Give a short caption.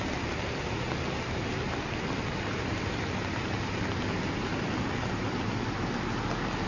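Heavy rain pouring onto a flooded road: a dense, steady hiss of rain hitting standing water.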